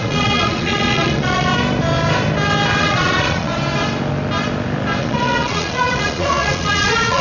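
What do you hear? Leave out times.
Bus telolet horns, Basuri multi-tone horns, playing quick tunes of rapidly changing notes.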